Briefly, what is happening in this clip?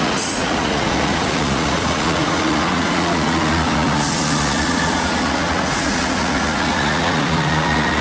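Diesel engines of a Class 158 diesel multiple unit running at close range as the train moves past along the platform. The sound is a loud, steady low hum with a thin high whine over it.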